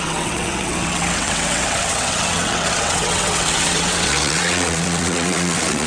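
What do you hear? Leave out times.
Toyota Land Cruiser 70-series off-roader's engine pulling through deep mud.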